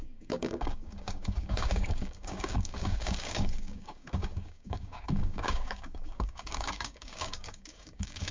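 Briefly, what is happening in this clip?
Plastic card packaging and sleeves crinkling and rustling as trading cards are handled in gloved hands, with many small clicks and snaps mixed in.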